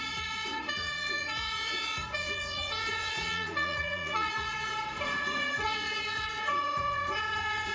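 Fire engine's two-tone siren sounding, stepping back and forth between a high and a low note about twice a second.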